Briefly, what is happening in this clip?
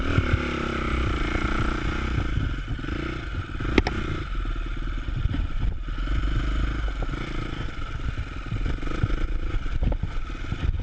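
An enduro motorcycle engine running as the bike is ridden over a rough dirt and rock trail, its revs rising and falling with the throttle. Sharp knocks and clatter come from the bike jolting over the ground.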